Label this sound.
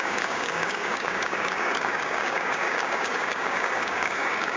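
applause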